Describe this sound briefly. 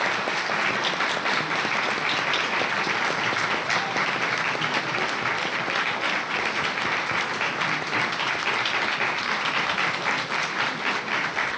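Audience applauding steadily.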